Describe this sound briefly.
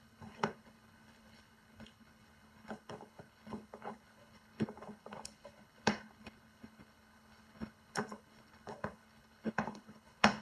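A cat's paw tapping and batting at the hard plastic nozzle of a humidifier: a string of irregular light taps and clicks.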